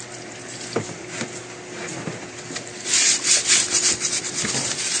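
Hand scrubber rubbing quickly back and forth over a car battery's plastic case, wet with degreaser solution, starting about three seconds in. Before that, a few light knocks over a low steady hum.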